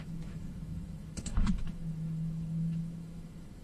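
A few sharp computer keyboard and mouse clicks, the loudest about one and a half seconds in, over a faint steady low hum.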